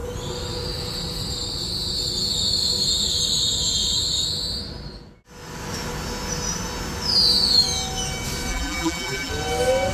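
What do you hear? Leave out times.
A train rumbling through a station.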